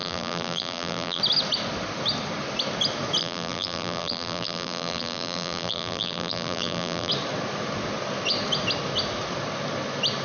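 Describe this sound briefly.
Animal squeaks and chirps.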